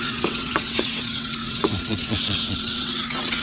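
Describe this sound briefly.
Zuru Robo Alive Slithering Snake robotic toy running, its small geared motor giving a steady hum, with scattered clicks and ratcheting as its plastic body segments swing.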